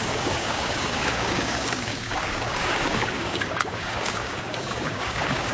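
Water splashing and churning as a Nile crocodile thrashes and tears at a wildebeest calf's carcass in shallow river water, with a few sharper splashes.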